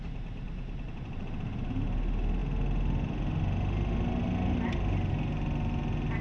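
Interior sound of an Isuzu 2DG-LV290N3 city bus on the move, its four-cylinder diesel engine running and getting louder about two seconds in, with a few faint clicks.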